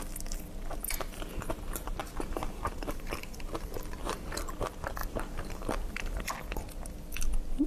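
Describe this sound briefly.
Close-miked biting and chewing of raw prawns, the shells cracking and crunching in a steady run of sharp clicks.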